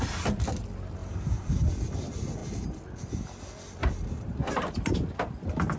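Low rumble of a fishing boat under way with wind buffeting the microphone, and several sharp knocks, one just after the start and a cluster between about three and a half and five and a half seconds in.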